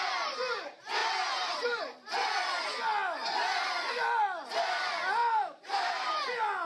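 Many voices of martial arts students shouting together in unison, a series of loud group shouts (kiai) with brief breaks between them, roughly one every second or so.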